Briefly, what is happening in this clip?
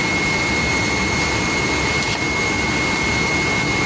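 Steady in-flight cabin noise of a McDonnell Douglas MD-90 airliner on descent: the rush of its rear-mounted jet engines and the airflow.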